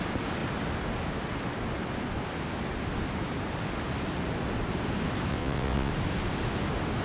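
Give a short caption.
Loud, steady rush of a whitewater rapid at high water, breaking waves all around a river raft, with wind noise on the microphone.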